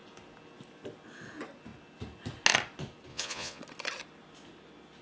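Small hard clicks and taps of makeup items being handled: a loud click about halfway through, then a quick run of small clicks just after.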